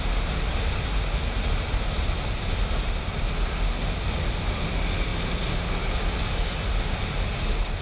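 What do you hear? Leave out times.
Motorcycle riding along at steady speed, heard from on the bike: an even rush of wind and road noise with the engine's drone underneath, heaviest in the low end.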